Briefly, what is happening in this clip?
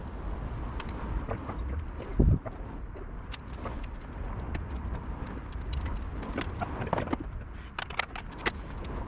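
Irregular clicks, clinks and knocks of small fixings and hand tools as rear light units are bolted onto a classic Mini's rear panel.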